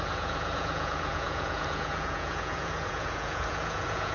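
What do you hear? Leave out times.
John Deere 7290R tractor's diesel engine running steadily, heard in several shots joined by abrupt jumps in level and tone.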